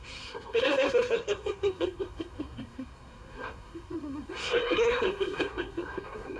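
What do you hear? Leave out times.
Women laughing in bursts.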